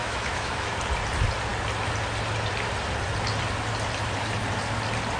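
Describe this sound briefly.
Steady rain falling, a continuous hiss of drops, with a few brief low thumps scattered through it.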